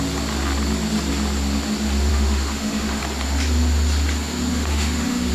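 A low, steady droning hum, with a faint, thin, high whine held above it.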